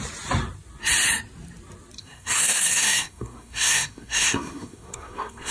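Short puffs of breath blown through a drinking straw onto wet acrylic paint, five in all, the second one longer than the others.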